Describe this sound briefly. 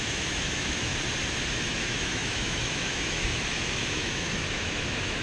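Steady rush of water pouring over a low dam spillway.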